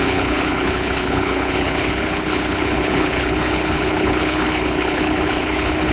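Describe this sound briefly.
Engine of a homemade bandsaw sawmill running steadily as it mills sally wattle.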